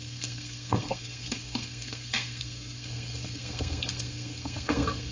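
Kitchen utensils knocking and clicking against cookware: about half a dozen sharp clicks and knocks, the loudest about half a second in, over a steady low hum.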